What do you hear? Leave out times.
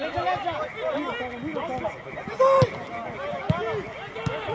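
Players shouting and calling to each other on a football pitch, several voices at once.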